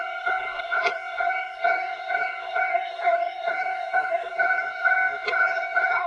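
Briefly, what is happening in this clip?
Japanese level-crossing alarm ringing in a steady, regular ding-ding rhythm.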